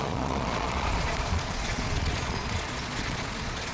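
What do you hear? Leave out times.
Two vehicles passing one after the other on a rain-soaked road, their tyres hissing through the surface water.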